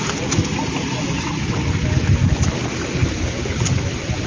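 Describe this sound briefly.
Strong wind buffeting the microphone, a gusty low rumble, with five sharp light clicks.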